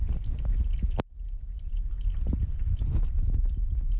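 Transmission fluid dripping from the leaking 4L60E servo bore, over a steady low rumble with scattered sharp clicks of metal parts and tools being handled. The sound drops out abruptly for a moment about a second in, then carries on.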